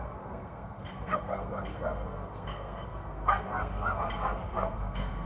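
Dog barking in three quick runs of short barks, over a low steady background hum.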